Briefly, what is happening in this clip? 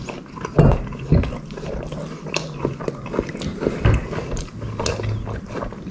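Close-miked mouth sounds of biting into and chewing a pan-toasted breakfast burrito.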